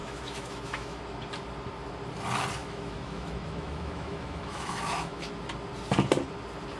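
Paper and card stock being handled and rubbed, with a Glue Glider Pro tape runner drawn across the card in short scraping strokes about two and a half and five seconds in. Light taps are scattered through, and a louder knock comes about six seconds in. A steady low hum runs underneath.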